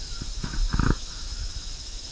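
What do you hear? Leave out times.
Steady high-pitched insect drone over a low rumble.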